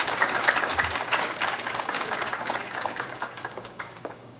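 Audience applauding, thinning out and dying away about four seconds in.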